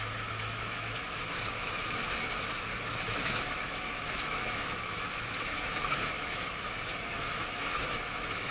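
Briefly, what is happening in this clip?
A 75-horsepower ISEKI tractor being driven, heard from inside its cab: a steady engine and drivetrain whine with light rattling of the cab.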